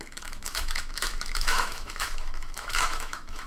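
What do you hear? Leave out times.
Foil trading-card packs and their cardboard box being handled and pulled apart by hand: irregular crinkling and rustling, with a few sharper crackles.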